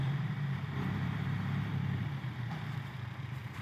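John Deere tractor's diesel engine running steadily, easing off a little about three seconds in.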